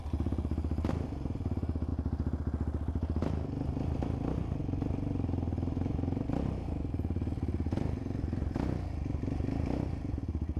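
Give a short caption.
Quad bike engine running as it is ridden.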